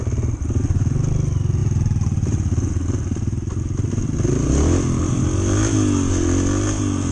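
Yamaha TT-R125 single-cylinder four-stroke dirt bike engine heard from on board, running at low revs as the bike creeps along. About halfway through the revs rise and dip a few times as the rider opens the throttle and pulls away.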